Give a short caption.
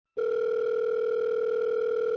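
Telephone ringback tone on an outgoing call.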